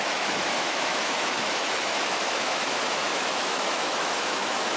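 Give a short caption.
Fast-flowing mountain river rushing and splashing over rocks and a stone weir as white water.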